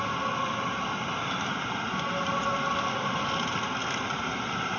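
Steady road noise of a car driving, with faint humming tones that come and go.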